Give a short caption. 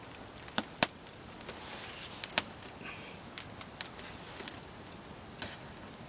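Campfire crackling.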